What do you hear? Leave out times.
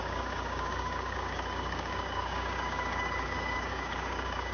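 2014 Detroit Diesel DD15 14.8-litre inline-six diesel engine idling steadily.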